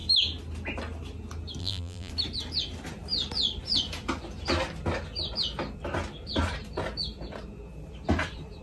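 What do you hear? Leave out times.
Young chicks peeping in short, high, repeated chirps, often in quick twos and threes, while their beaks click and tap on ceramic plates and bowls as they peck at food.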